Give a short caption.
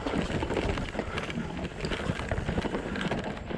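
Mountain bike ridden fast down a dirt forest trail: tyres rolling over the ground and the bike rattling over bumps in many small knocks, with a steady rumble of wind on the microphone.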